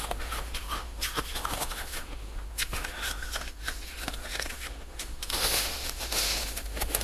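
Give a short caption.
Close-miked biting and chewing of crumbly foam ice: a run of crisp crunches and crackles.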